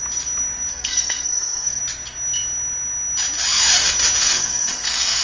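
High-voltage arc from a flyback transformer crackling across a spark gap being opened by hand, over a steady high whine from the flyback driver. It starts as scattered crackles and becomes a continuous rasping hiss about three seconds in.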